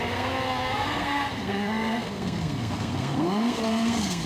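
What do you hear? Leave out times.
Autocross buggy engine racing on a dirt track, revving hard, its pitch climbing and dropping over and over with gear changes and throttle.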